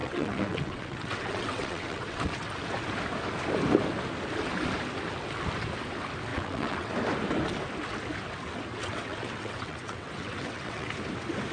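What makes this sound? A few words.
ship engine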